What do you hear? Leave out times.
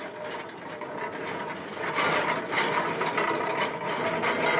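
Wheeled metal kiln rack being pulled out of a pottery kiln.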